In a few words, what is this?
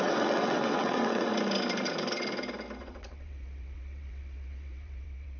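bench grinder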